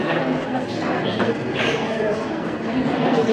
Soundscapes > Indoors
Dutch crowd busy internal walla ZIMIHC cafe 11-10-2025. Recorded with iPhone 16 stereo microphones.
Busy walla of Dutch people near a bar/cafe. Some kitchenware sounds.